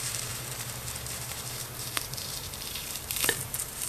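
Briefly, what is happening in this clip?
Black peel-off clay face mask, a dried polyvinyl-alcohol film, being slowly pulled away from the skin of the nose: faint sticky peeling.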